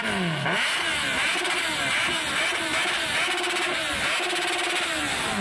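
Sport motorcycle engine revved hard while standing still: repeated quick throttle blips, the pitch rising and falling, with a few revs held high for about half a second.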